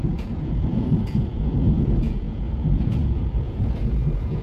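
Cologne Stadtbahn car running between stops, heard from inside the car: a steady low rumble with a sharp click roughly every second.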